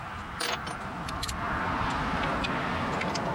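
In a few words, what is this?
ratchet wrench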